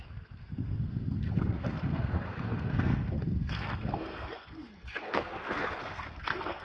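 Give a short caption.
Wind rumbling on the microphone over water splashing and sloshing around a kayak being paddled in to shore, rising and falling unevenly.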